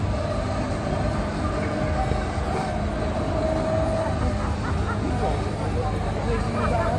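Fairground din: a steady low mechanical rumble with a faint steady hum, under the chatter of a crowd.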